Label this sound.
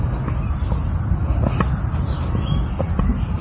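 rooster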